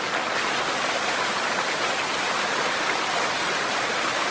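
Steady rushing of a moorland stream tumbling over rocks and a small waterfall.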